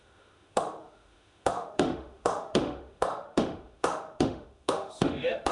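Old leather cricket ball being tapped up on the face of a new willow cricket bat that is not yet knocked in. About a dozen sharp knocks, each with a short ring: the first about half a second in, then a steady run at roughly two or three a second.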